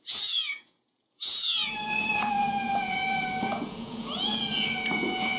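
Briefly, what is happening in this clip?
A young kitten meowing over and over: about a dozen short, high meows with gaps between them.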